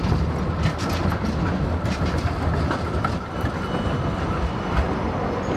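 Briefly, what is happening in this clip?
Electric street trams rolling through a busy intersection over a steady rumble of street traffic.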